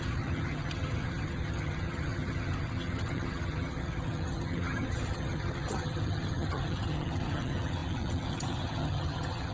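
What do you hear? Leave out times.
Steady low mechanical hum, even and unchanging, with a few faint clicks and taps over it.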